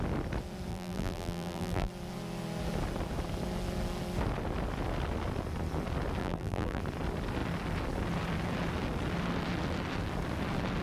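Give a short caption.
Multirotor drone's motors and propellers buzzing steadily, with a low hum that shifts slightly in pitch, mixed with wind noise on the microphone.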